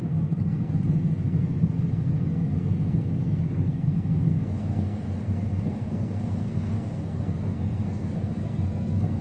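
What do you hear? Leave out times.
John Deere combine heard from inside the cab: a short beep.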